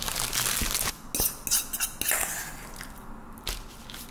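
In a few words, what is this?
paper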